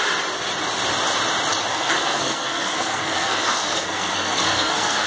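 A steady rushing hiss like running water, cutting off abruptly at the end.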